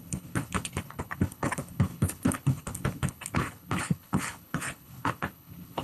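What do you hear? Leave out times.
Brush dabbing acrylic paint onto a gelli printing plate.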